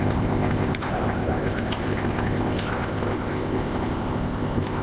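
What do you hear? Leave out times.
Steady rushing noise of the gas burner heating a large pan of curry.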